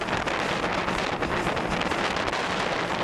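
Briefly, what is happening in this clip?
Steady wind rush buffeting the microphone, held out from the cab of an Ivatt steam locomotive running along the line, with the locomotive's running noise underneath.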